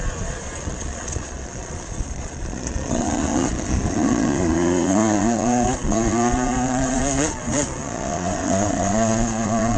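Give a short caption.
Dirt bike engine running under the rider on a rough trail, its revs rising and falling with throttle and gear changes, with a few sharp knocks along the way.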